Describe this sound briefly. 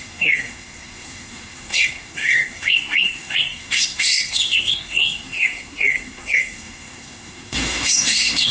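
Male cucak ijo (green leafbird) singing hard in the prolific 'gacor' manner: quick runs of short, falling whistled notes mixed with sharp high chips, in bursts separated by brief pauses.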